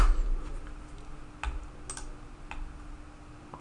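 Computer keyboard keystrokes at the start as the login is finished, followed by a few faint, scattered clicks of keys or a mouse.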